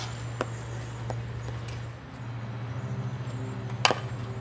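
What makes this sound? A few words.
softball bat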